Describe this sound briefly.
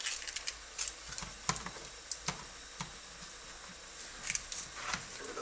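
Kitchen knife dicing an onion on a plastic chopping board: irregular sharp taps of the blade striking the board, some in quick runs, over a steady low hiss.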